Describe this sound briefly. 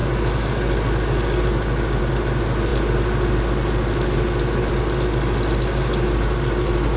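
MTZ-82 tractor's four-cylinder diesel engine running steadily under load while pulling a seedbed combinator, heard from inside the cab.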